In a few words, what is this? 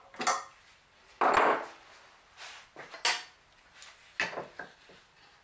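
hex key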